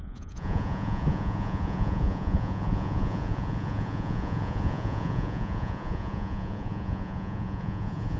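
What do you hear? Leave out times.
Cruiser motorcycle engine running steadily under way.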